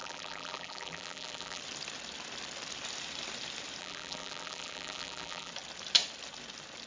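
Thick spinach-and-chicken gravy simmering in a non-stick pan: a steady bubbling sizzle with fine crackles. Near the end come two louder pops, the second longer and the loudest.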